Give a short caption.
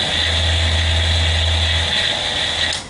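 Small 72 W micro electric drill running free with a cutting disc in its chuck: the DC motor and planetary reduction gearbox give a steady whine with gear noise.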